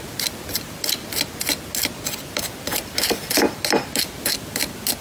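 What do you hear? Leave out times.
A palette knife scraping and stirring wet pastel dust against a dish, mixing it into a paste: many short, irregular scrapes and taps in clusters.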